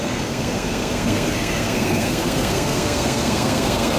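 Indian Railways electric locomotive passing close by at speed: a loud, steady rushing drone of the engine and its wheels on the rails, with a faint steady whine on top.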